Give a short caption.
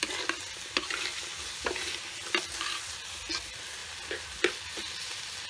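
Chicken pieces and sliced ginger sizzling in a hot wok while a spatula stirs and scrapes them, with frequent clinks against the pan.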